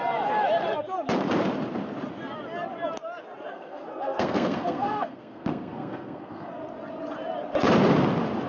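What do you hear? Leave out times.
Stun grenades going off.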